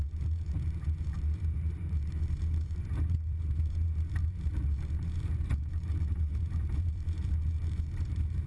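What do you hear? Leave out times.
Low, steady rumble of an off-road vehicle driving along a rutted dirt trail.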